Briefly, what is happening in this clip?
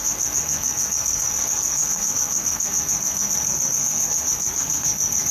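Cricket-like insect trill: a steady, fast, high-pitched pulsing chirr that never pauses, with a faint steady hum beneath it.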